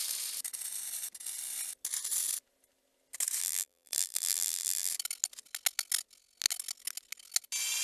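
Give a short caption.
Electric arc welding on steel angle iron.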